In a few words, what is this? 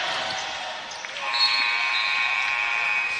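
buzzer horn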